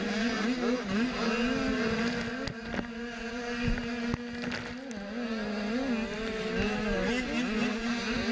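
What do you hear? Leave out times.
Motocross dirt bike engine running hard under race throttle, close to the microphone, its pitch wavering up and down as the throttle opens and closes, with knocks from the bike hitting bumps.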